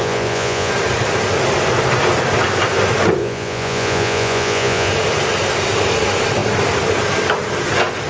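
Steady, loud industrial machinery noise at a coke plant: a constant hum with a broad hiss over it. The hiss drops away briefly about three seconds in and again near the end.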